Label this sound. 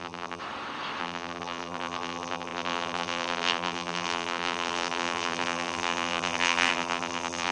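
turboprop aircraft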